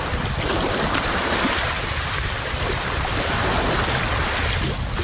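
Wind rumbling on the microphone over the steady wash of sea waves on the shore.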